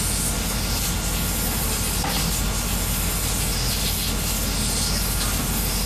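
3D printer printing at high speed: stepper motors and fans running with a steady noise as the toolhead darts back and forth, and one sharp click a little over two seconds in.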